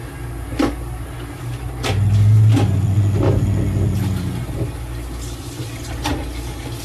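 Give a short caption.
Inhalation and oxygen therapy equipment running.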